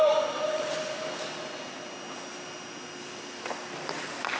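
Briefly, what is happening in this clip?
A hockey goaltender's skates and pads scraping and thudding on the ice during butterfly and push drills.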